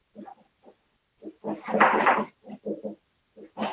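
Marker squeaking on a whiteboard in short, irregular strokes as the problem heading is written, the longest squeak about halfway through.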